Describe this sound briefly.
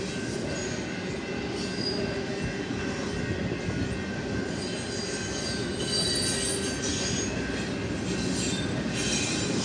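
Union Pacific freight train's double-stack container cars rolling past, wheels clattering and rumbling on the rails with stretches of high wheel squeal.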